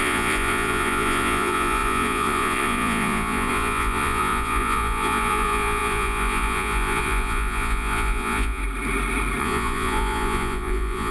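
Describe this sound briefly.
Datsun 260Z's straight-six racing engine under hard use, heard from inside the cockpit, its pitch rising and falling slowly as the car accelerates and lifts.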